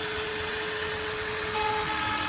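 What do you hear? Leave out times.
Homemade belt-driven CNC router milling with a Makita trim router as the spindle: a steady motor whir and cutting noise.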